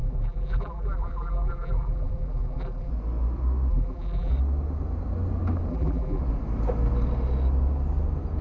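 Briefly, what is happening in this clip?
Car cabin driving noise picked up by a dashcam.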